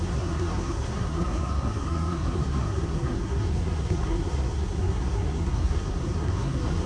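Steady machinery hum on a ship's deck, with wind rumbling on the microphone. A higher steady whine joins about half a second in.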